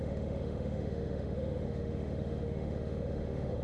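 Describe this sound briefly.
Petrol-engine pressure washer (water blaster) running steadily, an even engine drone with a steady hum that does not change.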